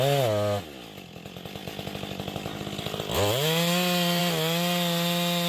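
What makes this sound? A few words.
chainsaw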